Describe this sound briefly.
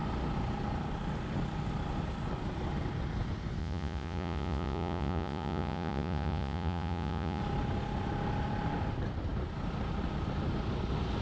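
Motorcycle under way, its engine running steadily beneath heavy wind noise on the microphone.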